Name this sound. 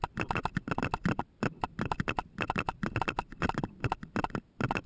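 clicking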